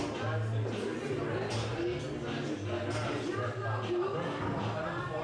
outside light rain, almost dark already, cups, people keep saying 'adíjo' ...
Ljubljana, Slovenia, 4 March 2015, 17:45